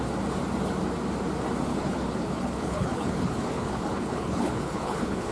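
Ferry's engines running steadily as it comes alongside the pier, a constant low hum under the noise of water and wind.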